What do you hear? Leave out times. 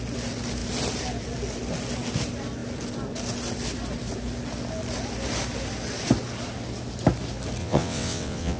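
Grocery store ambience: a steady low hum with indistinct voices in the background.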